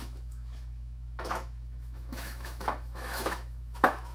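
Small cardboard box being opened by hand: short rustles and scrapes of cardboard and tape as the flaps are worked open, with a sharp tap about four seconds in, over a steady low hum.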